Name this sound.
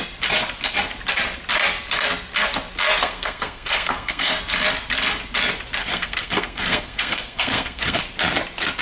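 metal shrinker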